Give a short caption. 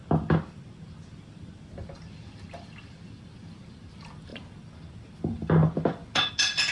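Wooden spatula knocking and stirring in a nonstick pan with water in it.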